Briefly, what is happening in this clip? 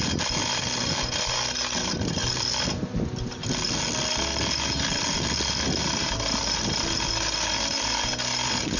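Manual chain hoist being hauled to lift a heavy log: the hand chain rattles through the block while the pawl ratchets in quick clicks, with brief pauses between pulls.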